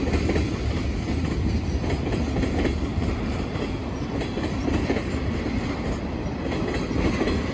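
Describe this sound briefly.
Freight train rolling past close by: a loud, steady rumble and clatter of steel wheels over the rails as covered hoppers, tank cars and autorack cars go by.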